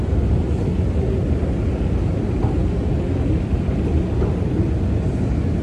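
Steady low rumble of a long escalator in motion, heard while riding down it, with a few faint clicks.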